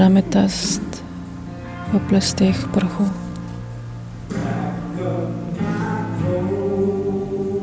ex casino, Maribor - cafe salon
recorning of a live session with phone to radio aporee
saturday morning, spoken words, leaves of small red notebook
Maribor, Slovenia, 18 April 2015, ~11:00